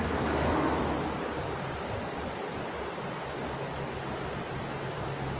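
Steady rushing background noise that swells slightly about half a second in, with a low, engine-like hum coming in about halfway.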